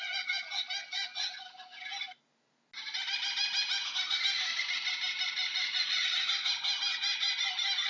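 Laughing kookaburra calling: a dense run of rapid, cackling laugh notes. The calling cuts off abruptly for about half a second around two seconds in, then starts again.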